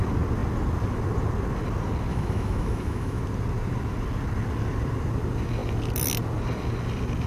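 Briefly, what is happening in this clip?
A steady low mechanical hum runs on under faint outdoor noise.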